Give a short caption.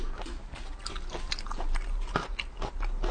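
Close-miked biting and chewing of a whole shell-on prawn, the shell crunching in rapid, irregular clicks throughout, with a steady low hum underneath.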